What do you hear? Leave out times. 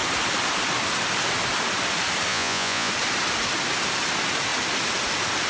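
Waterfall cascading down a rock face: a steady, even rush of falling water.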